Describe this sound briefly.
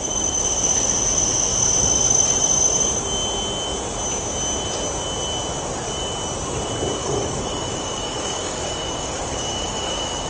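Tropical forest insects droning.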